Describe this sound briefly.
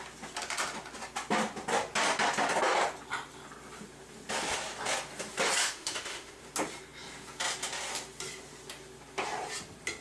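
Irregular clatter and knocks of kitchen utensils, cookware and cabinet doors being pulled about and dropped by a toddler.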